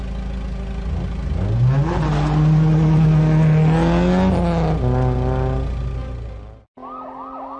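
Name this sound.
police car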